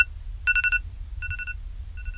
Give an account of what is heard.
iphone alarm
iphone morning alarm
2448, alarm, iphone, mono, morning